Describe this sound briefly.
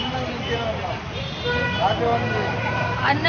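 Several people's voices talking over one another, with road traffic running steadily underneath.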